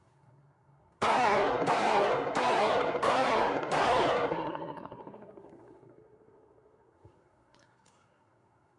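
Five pistol shots in quick succession, about two-thirds of a second apart, each loud and sharp, with a long echo off the range that dies away over a couple of seconds after the last shot. A few faint clicks follow near the end.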